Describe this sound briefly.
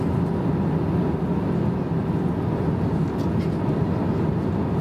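Steady cabin noise of an Airbus A350-900 in cruise: the even low rumble of its jet engines and the airflow along the fuselage, heard from an economy seat, with a few faint clicks.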